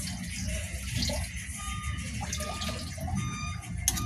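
Chicken cooking in a pan of liquid on a gas stove, a faint steady sizzling as a spoon stirs it, with a light knock near the end.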